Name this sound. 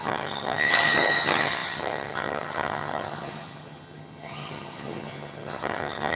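table tennis ball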